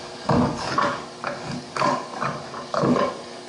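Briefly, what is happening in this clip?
Hand-pushed bench chisel paring end grain to clean out the sockets of a half-blind dovetail: a series of short, irregular cutting strokes, some ending in sharp clicks.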